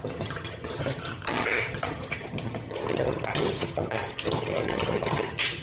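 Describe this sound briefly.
Clear plastic blister packaging crinkling and crackling as it is handled and pulled apart, in irregular rustles and sharp crackles.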